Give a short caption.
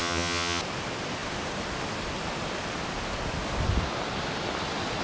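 Small waterfalls and a stream rushing over mossy boulders: a steady, even rushing hiss.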